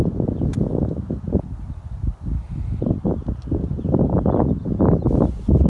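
Wind buffeting the microphone: an uneven low rumble that grows louder near the end, with one faint click about a second in.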